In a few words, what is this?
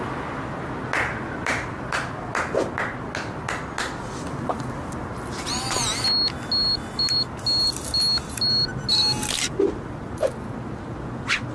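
clicks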